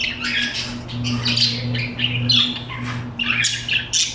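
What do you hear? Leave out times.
Pet budgerigars and cockatiels calling: a busy run of short squawks and chirps that come in quick bunches with brief gaps between.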